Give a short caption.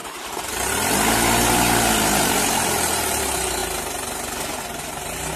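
Small farm tractor's engine running under load while the tractor is stuck in deep paddy mud.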